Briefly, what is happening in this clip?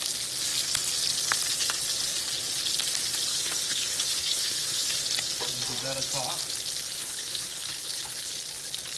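Haricots verts sizzling in butter and olive oil in a hot non-stick frying pan: a steady high hiss with scattered small pops.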